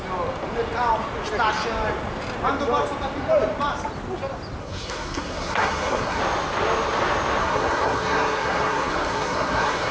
recorded in the garden of goethe institut, workers fixing a roof. various sounds of construction works in this part of the city
Lisbon, Portugal, 30 June 2010